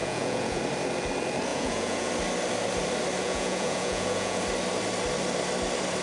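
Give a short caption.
Countertop blender running at high speed, pureeing cooked carrots and broth into a smooth soup.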